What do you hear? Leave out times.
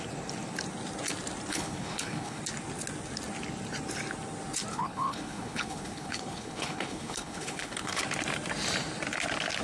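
Close eating sounds of a person chewing roasted beef hoof with crisp, charred skin: scattered sharp crunches at an uneven pace between quieter chewing.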